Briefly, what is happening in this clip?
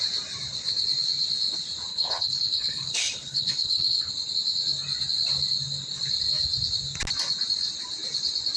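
Insects chirping in a steady, high, rapidly pulsing trill, with a few short sharp clicks scattered through it.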